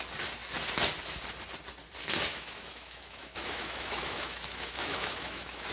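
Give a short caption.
Clear plastic poly bag crinkling and rustling as a football jersey is pulled out of it: an irregular run of crackles with a few sharper, louder ones.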